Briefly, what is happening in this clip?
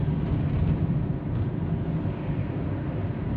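A car driving, heard from inside the cabin: engine and road noise grow louder as it pulls away and gathers speed, with the engine note rising.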